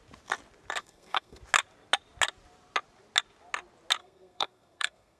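Wooden kendama being played: the ball clacking sharply into the wooden cups again and again in a steady rhythm, about two to three clacks a second.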